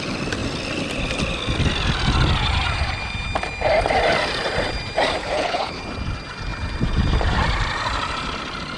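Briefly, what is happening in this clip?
Traxxas X-Maxx electric RC monster truck being driven, its motor whining and rising and falling with throttle over the noise of the running gear and tyres on the ground. Several sharp thumps and knocks come through.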